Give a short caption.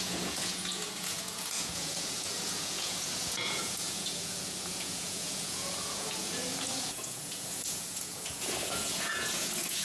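Chicken pieces frying in hot coconut oil in a metal kadai, a steady sizzle, as the now-crisp pieces are lifted out. A slotted metal spoon scrapes and clinks against the pan and a steel bowl several times.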